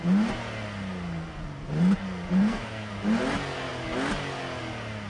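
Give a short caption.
Audi A4 B5's 2.4-litre 30-valve V6, breathing through a Remus aftermarket exhaust, free-revving while stationary.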